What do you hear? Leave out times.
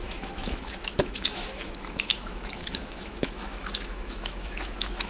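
Close-miked eating of fried chicken pakoda: irregular wet smacks, crunches and sharp clicks as two people bite, chew and tear the fried chicken with their fingers, over a low steady hum.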